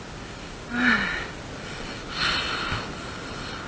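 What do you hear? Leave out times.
A person breathing hard.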